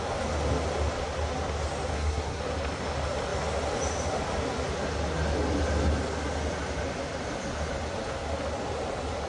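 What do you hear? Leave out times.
Passenger train heard from on board while running along the track: a steady rumble of wheels and running gear over a strong low hum that comes and goes.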